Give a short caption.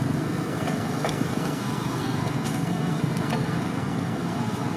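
Steady outdoor hubbub of distant voices over a low rumble.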